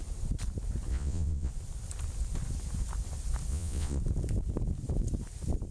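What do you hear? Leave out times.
Wind noise on the microphone, with footsteps on a concrete walk and a few sharp knocks.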